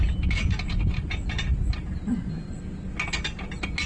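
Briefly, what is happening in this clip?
Metallic clicking and clinking of a wrench and bolt being worked loose on the steel frame of a trailer dolly, in several bursts of rapid clicks.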